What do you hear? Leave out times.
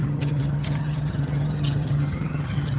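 A toddler's small shoes stepping on dry fallen leaves and grass, giving light, irregular crackles and crunches over a steady low hum.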